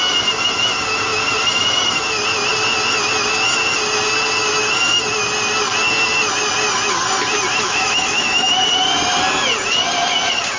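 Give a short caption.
Porter-Cable #372 half-inch D-handle drill, its 3.6-amp motor geared down through a triple gear reduction, boring a 1-inch auger bit into a block of wood.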